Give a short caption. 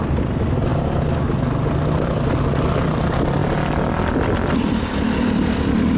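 Dirt bike engines revving, rising and falling in pitch.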